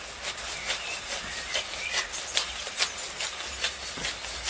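Hand pepper mill grinding black peppercorns, twisted in a steady rhythm of about two to three short grinding clicks a second.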